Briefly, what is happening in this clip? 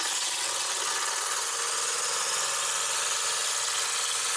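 Veritas dowel maker's blade shaving a square wood blank, spinning in a lathe chuck, into a 3/8" round dowel: a loud, steady hissing cut.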